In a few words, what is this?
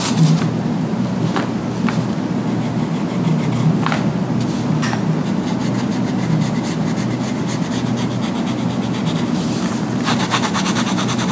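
pencil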